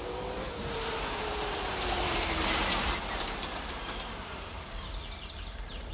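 A Wartburg 311's two-stroke engine slowing as the car rolls across an unpaved lot and pulls up, its note falling over a couple of seconds while the tyres crunch. A few sharp knocks come near the end.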